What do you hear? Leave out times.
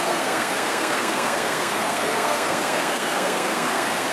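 Shallow mountain stream rushing over boulders in a steady wash of white water.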